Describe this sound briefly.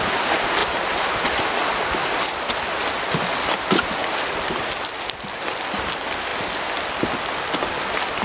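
Steady hiss of rain and running water, with occasional short sharp taps.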